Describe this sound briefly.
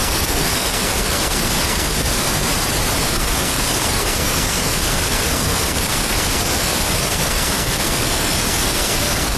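Loud, steady static hiss that holds unchanged throughout, with no other sound in it.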